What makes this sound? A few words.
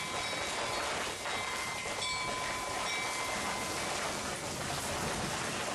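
rain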